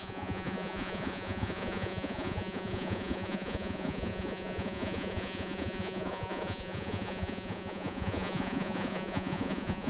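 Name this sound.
freight train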